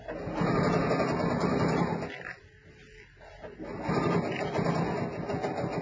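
Sewing machine with a walking foot stitching a seam: it runs for about two seconds, stops for about a second and a half, then starts again.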